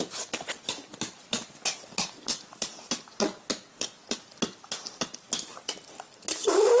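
Beatboxing: a steady run of quick mouth clicks and lip pops, about three to four a second. About six and a half seconds in, a dog gives a brief, louder whine that rises in pitch.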